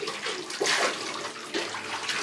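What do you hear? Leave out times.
Water splashing and being poured in a bathtub while a dog is washed, with short splashes from hand-scrubbing and water poured from a cup over its coat.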